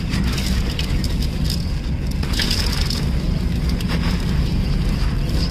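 Sand-cement shapes crushed and crumbled by hand in a steel pot: a continuous gritty crunching and crackling of many small breaks as grains and pebbly bits fall.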